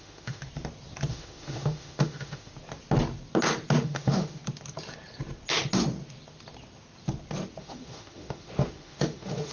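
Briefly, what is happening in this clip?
Plastic back cover of a Samsung Galaxy A14 being pried off its frame with an opening tool: irregular clicks and knocks as the side clips pop loose one by one, with short pauses between.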